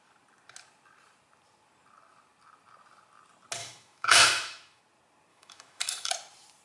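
Printing mechanism of a Monforts industrial counter worked by its hand lever: a click about three and a half seconds in, then a loud, sharp snap as the print hammer strikes the paper against the ink ribbon and number wheels. A quick run of clicks follows about a second and a half later.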